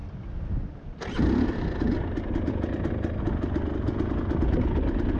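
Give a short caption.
Dirt bike engine running and revving.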